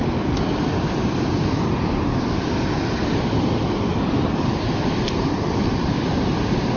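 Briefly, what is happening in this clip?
Steady, unbroken roar of river water pouring through a dam spillway and churning below it.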